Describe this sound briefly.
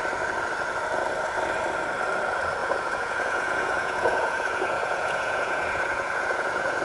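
Underwater ambient noise picked up by a diver's camera in its housing: a steady hiss with a constant hum at one pitch, and a couple of faint clicks.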